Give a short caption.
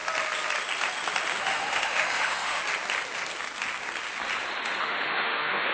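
A crowd applauding.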